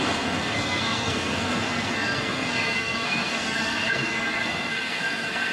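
Double-stack intermodal freight cars rolling past with a steady rumble of wheels on rail. A thin, high wheel squeal grows stronger from about one and a half seconds in.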